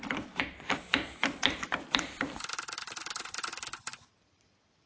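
Adjustment handle of a click-type torque wrench being twisted to set it to 100 Nm, its setting mechanism clicking. The clicks come about four a second at first, then as a quicker run of fast ticking that stops about four seconds in.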